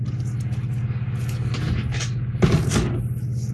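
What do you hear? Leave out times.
Paper rustling and crackling as an old printed instruction sheet is handled.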